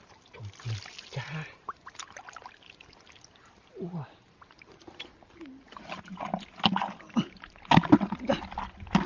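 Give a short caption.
A hand and arm groping in a water-filled burrow in mud: wet squelching, trickling and small splashes, with scraping of dry earth.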